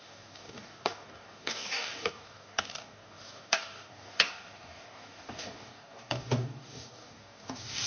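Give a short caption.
Cut potato wedges being washed and drained at a kitchen sink.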